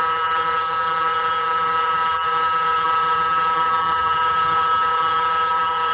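A faint, steady whine made of many held tones sounding together.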